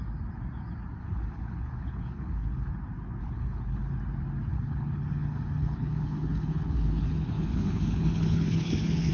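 A motor vehicle passing by, its engine hum and tyre hiss growing louder through the second half and peaking near the end, over a steady low rumble.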